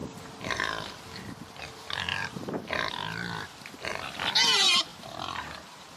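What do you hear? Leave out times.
Several pigs grunting as they root in the soil, with a couple of short, high squeals.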